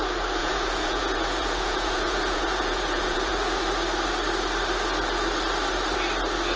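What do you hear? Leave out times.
Airbrush spraying: a steady, unbroken hiss of compressed air with a low hum beneath it.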